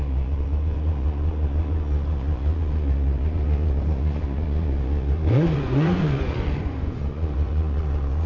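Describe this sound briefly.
Polaris Khaos Slash 9R snowmobile's two-stroke twin engine revving up and down again and again with quick throttle blips.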